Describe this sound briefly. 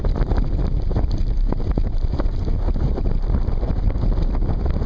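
Loud wind buffeting the microphone of a handlebar-mounted camera on a mountain bike riding a dirt track, with constant small knocks and rattles from the bike jolting over the rough ground.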